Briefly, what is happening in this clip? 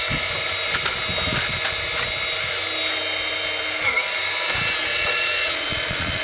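Hydraulic pump of a 1:5 scale radio-controlled Menzi Muck A91 walking excavator whining steadily.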